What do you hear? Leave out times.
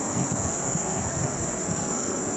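Insects trilling in one continuous, steady high-pitched drone.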